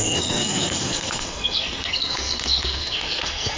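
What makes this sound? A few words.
rifle shot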